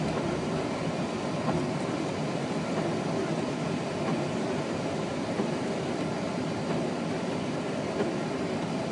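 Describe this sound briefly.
Steady low noise of a car heard from inside its cabin.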